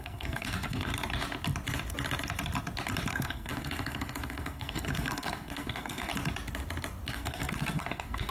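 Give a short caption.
Fast continuous typing on a Keeb.io Levinson split ortholinear mechanical keyboard fitted with lubed Gateron Yellow linear switches, an aluminium plate and GMK keycaps. It makes a dense clatter of key strokes, broken by a few short pauses.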